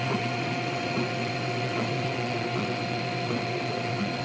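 Anet A8 3D printer running steadily while printing, a continuous whir with a few steady high tones over it from its fans and motors as the hotend works on the small top layers of the print.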